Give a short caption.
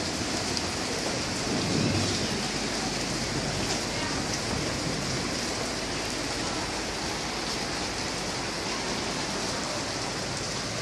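Heavy rain mixed with small hail falling steadily on wet pavement and awnings, an even hiss.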